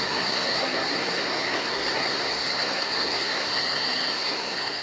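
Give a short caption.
Steady chorus of trilling insects, a shrill unbroken drone with a rapid fine pulse and no breaks.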